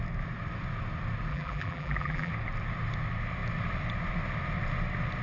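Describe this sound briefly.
A vehicle's engine running and wind rushing over a camera mounted outside the vehicle while driving.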